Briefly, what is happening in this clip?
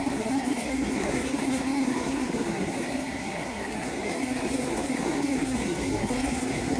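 Freight train of covered silo wagons hauled by an electric locomotive passing close by: a loud, steady rumble of wheels on rail.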